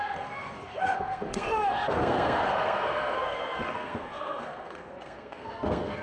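A wrestler's body slamming onto the wrestling ring mat: one loud boom of the ring about two seconds in that dies away slowly, with lighter thuds near the start and near the end. Short shouts from voices sound around it.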